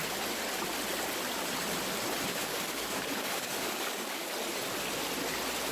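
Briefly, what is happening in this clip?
Steady rushing of a fast-flowing river over rocks, its tone shifting slightly a few times.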